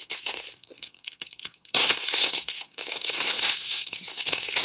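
Clear plastic packaging crinkling as it is pulled open by hand and worked off a phone case, fainter at first and much louder from about two seconds in.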